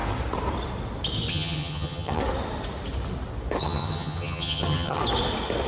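Tennis ball struck back and forth by racquets in a doubles rally on a hard court: a string of sharp pops about a second to a second and a half apart, with a few short high shoe squeaks.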